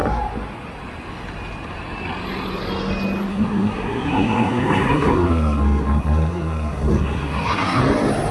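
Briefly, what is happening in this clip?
Car engines on a street as cars pass, the engine pitch gliding up and down. The sound swells to its loudest later on, with a deep steady engine note.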